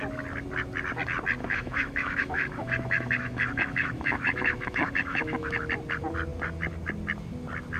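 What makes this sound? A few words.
duck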